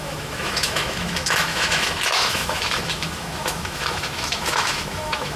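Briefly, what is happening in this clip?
Pocket knife slitting open a padded mailer and the package being handled: faint scrapes and rustles with a few sharper clicks.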